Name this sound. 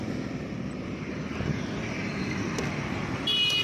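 hammering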